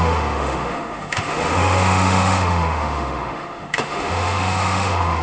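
Rebuilt Bosch 0 001 415 002 24 V 5.4 kW starter motor run free on the bench for its final test after repair. It is already spinning, then the solenoid clicks in twice more, about two and a half seconds apart, and each time the motor spins up again. It winds down near the end.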